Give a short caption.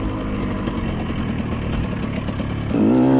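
KTM 125 two-stroke dirt bike engine ridden off-road.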